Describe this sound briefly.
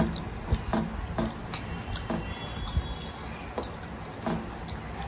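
Eating sounds of two people eating rice and curry by hand: irregular wet chewing clicks and smacks, with fingers squishing and mixing the food on brass plates.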